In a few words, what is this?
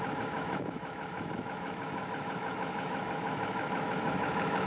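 truck engine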